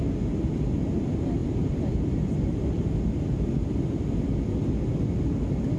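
Steady cabin noise of a jet airliner in flight, heaviest in the low end, heard from a window seat. A single short click about five and a half seconds in.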